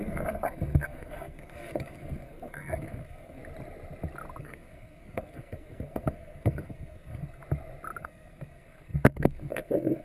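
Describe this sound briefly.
Water sloshing and gurgling around a camera held in the water beside a freshly harpooned yellowfin tuna, with irregular sharp knocks.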